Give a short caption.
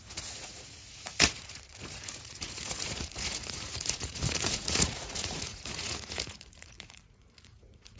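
Clear plastic shrink-wrap being torn off an LP record sleeve and crumpled in the hands, crackling unevenly.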